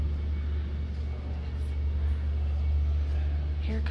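A loud, steady low hum or rumble that does not change.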